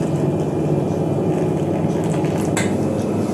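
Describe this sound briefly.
Boiling water poured in a thin stream from a kettle into a small glass bowl of raisins, a steady trickle.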